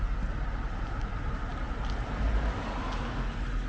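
Street ambience: a steady hum of road traffic, with wind rumbling on the microphone.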